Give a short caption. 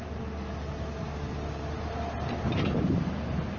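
Komatsu PC200LC-8 excavator's 6.7 L six-cylinder turbo diesel running steadily, with a higher whine that comes and goes. Several short clanking or hissing bursts cut in.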